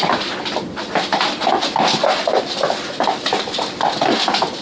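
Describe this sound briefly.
A young badger's claws scrabbling and pattering on a laminate floor as it chases and bites at a broom, mixed with the broom head brushing and knocking on the floor.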